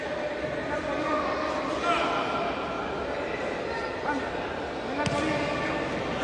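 Ambience of a large indoor sports hall, echoing: distant voices of players and spectators calling out during a youth football match, with one sharp knock about five seconds in.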